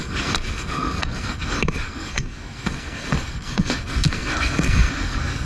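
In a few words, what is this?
knocks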